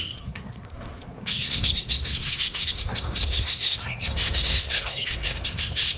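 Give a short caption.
A flock of budgerigars chattering and squawking as they feed, a dense stream of quick, harsh, high-pitched calls.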